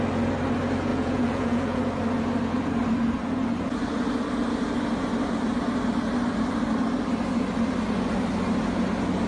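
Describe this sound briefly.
Steady low mechanical hum of a running machine, its pitch unchanging throughout.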